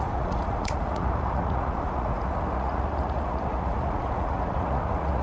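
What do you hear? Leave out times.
Steady low roar of distant road traffic.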